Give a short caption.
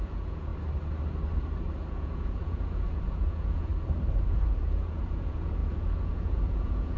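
Steady in-cabin road noise of a car cruising at expressway speed: a deep rumble of tyres and engine heard from inside the car.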